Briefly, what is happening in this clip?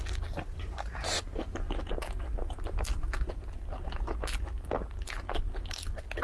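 Close-miked eating of soft pastry buns: steady biting and chewing with many small crunches and crackles.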